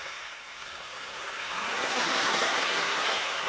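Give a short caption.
Small Baltic Sea waves breaking softly on a sandy beach. The surf swells and fades.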